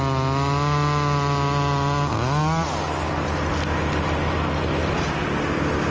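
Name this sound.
chainsaw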